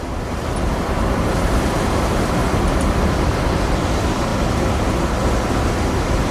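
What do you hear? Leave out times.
A pilot boat's engine running under way alongside a moving container ship, with water rushing and churning between the two hulls.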